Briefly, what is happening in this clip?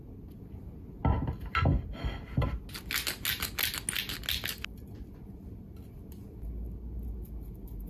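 Hands preparing avocado toast on a wooden board.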